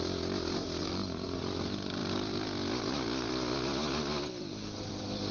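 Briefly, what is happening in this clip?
Yamaha YFZ450 quad's single-cylinder four-stroke engine ridden hard, heard from on board: its pitch climbs and drops again and again as it accelerates, shifts and backs off for corners.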